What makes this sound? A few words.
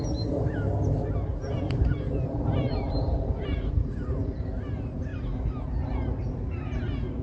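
jet airliner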